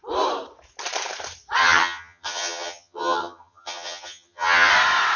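A group of students shouting a chant in unison, one loud shout about every second, ending about four and a half seconds in with one long drawn-out collective shout.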